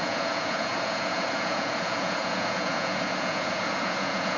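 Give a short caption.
Hurco Hawk 5 CNC knee mill running its warm-up cycle: the spindle running with a steady whine over a hiss, the table traversing on its axis drives.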